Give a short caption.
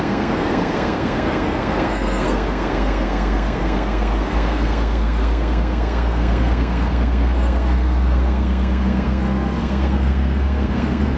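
Boeing 787-8 airliner running on the ground beside its tug.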